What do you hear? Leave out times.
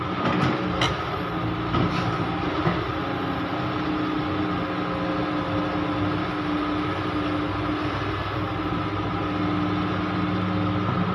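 Caterpillar 320D hydraulic excavator's diesel engine running steadily as the machine loads soil into a dump truck, with a few sharp knocks of soil and clods striking the truck bed.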